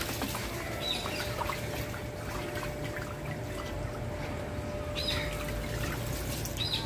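Dirty aquarium water pouring steadily out of a tipped plastic tub and splashing onto a wet concrete floor. A few short bird chirps sound in the background.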